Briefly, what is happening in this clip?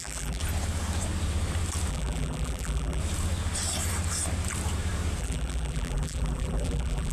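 Close-up chewing of a mouthful of chicken curry and rice eaten by hand.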